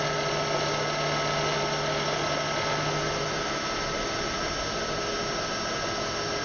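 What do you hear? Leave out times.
Vertical milling machine running steadily.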